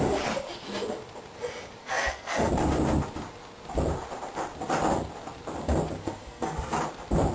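A wooden bathroom door being banged on and worked at by hand: about ten irregular thuds and knocks.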